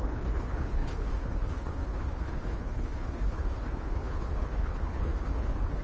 Berlin, Friedhof Baumschulenweg, cemetery, ambience on an Winter Sunday early afternoon
(Sony PCM D50, DPA4060)
Berlin, Germany, 30 December 2018